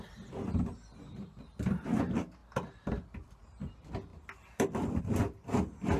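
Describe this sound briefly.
Hand roller worked back and forth over a Tarmat bitumen sound-deadening sheet on a classic Mini's steel rear panel, pressing out air bubbles and bedding the edges.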